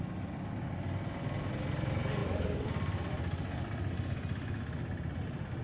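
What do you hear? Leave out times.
Steady low mechanical rumble with an even hiss above it, like a running engine.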